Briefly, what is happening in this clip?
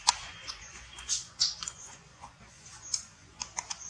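Baby monkey chewing and nibbling a green leaf: a steady, irregular run of small clicks and crunches.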